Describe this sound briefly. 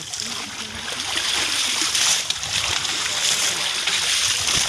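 Water sloshing and splashing as several people wade chest-deep through river water, with a few sharper splashes spread through it.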